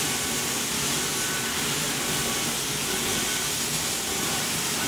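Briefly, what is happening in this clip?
Laser cutting machine at work cutting fabric: a steady, loud hiss of air.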